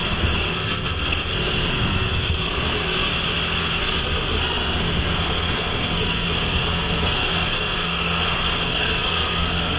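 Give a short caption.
Motorcycle cruising at steady highway speed: its engine note holds steady under a constant rush of wind over the camera microphone.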